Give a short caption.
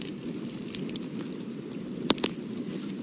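Fine brush tip dabbing and scratching on watercolour paper.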